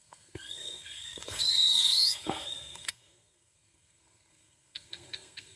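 Baitcasting reel's spool whining as a lure is cast out, a high whine that rises at its end and stops about three seconds in, then a few sharp clicks from the reel about five seconds in.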